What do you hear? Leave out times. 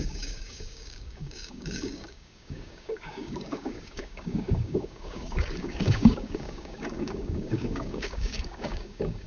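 Water slapping and sloshing against the hull of a drifting jet ski, with irregular knocks and a low rumble.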